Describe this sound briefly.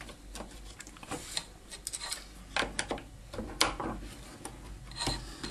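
Hands working a dishwasher's door hinge mechanism, unhooking a steel bicycle-brake cable from its plastic hinge parts and spring: scattered small clicks, rattles and rubbing.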